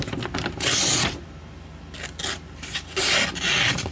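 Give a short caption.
A thin Wharncliffe-blade folding knife slicing through a hand-held sheet of paper to test the sharpness of its edge.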